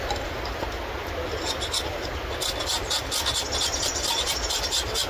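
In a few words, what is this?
knife on wood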